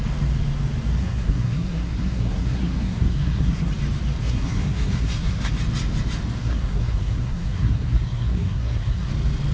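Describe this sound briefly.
A steady low engine drone, an engine running at an even, unchanging speed.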